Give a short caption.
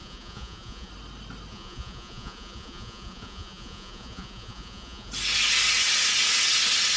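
Food sizzling in hot oil in a frying pan on a gas hob.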